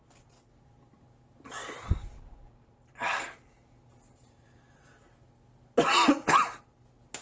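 A young man coughing hard several times, the loudest two coughs coming close together about five and a half seconds in. His throat is burning from eating extremely hot chili wings.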